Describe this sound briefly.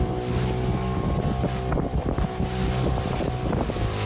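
Small fibreglass boat's motor running steadily under way, with the hull knocking and splashing through the waves. Wind buffets the microphone.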